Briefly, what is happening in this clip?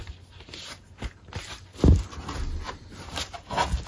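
Hands handling a cardboard gatefold LP sleeve: irregular rustling and scraping of card.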